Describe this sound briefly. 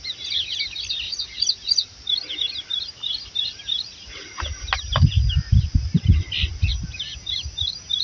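Small birds chirping repeatedly in quick short calls, over a faint steady high hiss.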